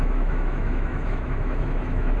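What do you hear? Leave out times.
Boat engine running steadily with a low hum, under wind and sea noise.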